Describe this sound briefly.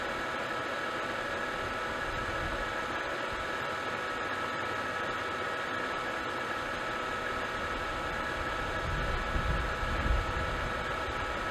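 Mercedes-Benz M272 3.5-litre V6 idling steadily.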